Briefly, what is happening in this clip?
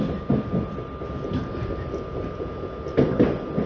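RER commuter train running on the rails, heard from inside the carriage: a continuous rumble broken by repeated clacks of the wheels over rail joints, with a steady high whine underneath.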